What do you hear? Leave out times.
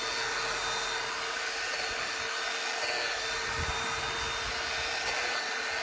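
Angle grinder with a 240-grit sanding disc running at a steady whine as it sands the inside of an ash bowl.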